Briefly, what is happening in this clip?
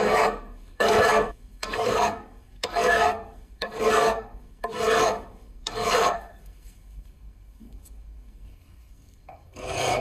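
Abrasive scraping strokes, such as filing, sanding or sharpening, worked back and forth on a knife under restoration.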